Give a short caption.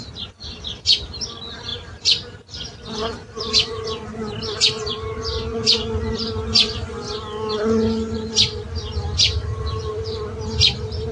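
Bees buzzing faintly while they work the raspberry blossom.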